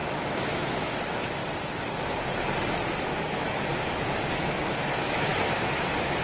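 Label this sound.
rain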